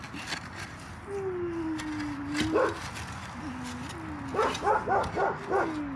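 A dog whining: one long drawn-out whine that slowly drops in pitch, then shorter whines and a quick run of short whimpers near the end. A few sharp crunches of dirt clods being broken up are heard in between.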